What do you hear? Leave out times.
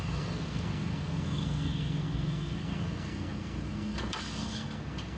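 A steady low hum runs throughout, with a few sharp clicks and knocks as a durian's spiky husk is pried apart over a stainless steel tray.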